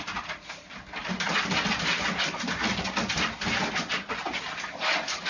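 A running home treadmill with a rapid patter of footfalls and a small dog's paws on the moving belt, over a low motor hum.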